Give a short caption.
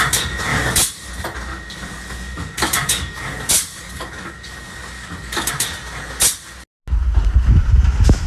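Plastic-bottle production machinery running.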